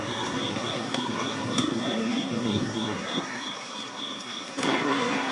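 The world's largest wind chime, with giant hanging metal tubes, ringing in long sustained tones at several pitches. About four and a half seconds in, a fresh strike of the tubes makes the ringing suddenly louder. An insect chirps steadily about three times a second throughout.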